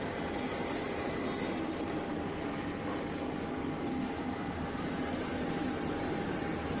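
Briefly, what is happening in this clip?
Steady mechanical hum and hiss of running machinery, like a fan, with a faint steady whine through it.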